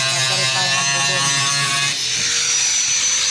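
A small electric power tool's motor buzzing steadily. About two seconds in, the sound changes to a thinner, higher steady whine.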